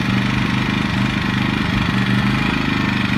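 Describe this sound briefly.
Generac iQ2000 inverter generator's small engine running steadily in eco mode, heard close up at the unit, where it reads about 74 decibels.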